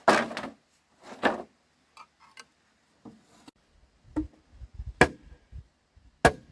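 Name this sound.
chopping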